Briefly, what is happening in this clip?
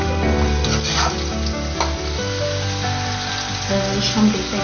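Food frying and sizzling in a two-handled iron wok while a metal ladle stirs it, with sharp scrapes and knocks of the ladle against the pan.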